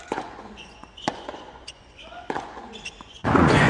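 Four sharp knocks of tennis balls being hit or bouncing, spaced about half a second to a second apart. About three and a half seconds in, a steady hiss of court ambience comes in.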